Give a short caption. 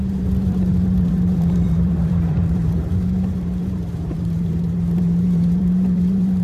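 Car driving at freeway speed on a wet road, heard from inside the cabin: a steady low engine-and-road drone with tyre rumble.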